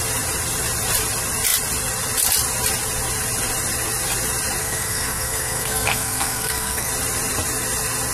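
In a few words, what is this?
multimeter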